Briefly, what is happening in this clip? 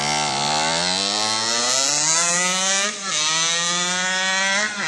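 Shifter kart's two-stroke engine pulling away hard through the gears.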